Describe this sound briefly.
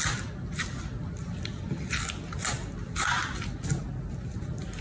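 Raw lamb and a large knife being worked on a wooden butcher block.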